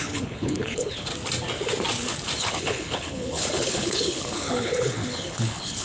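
Pigeons cooing softly, with scattered crinkles and clicks as a polythene-wrapped lychee air-layer root ball is handled and its string untied.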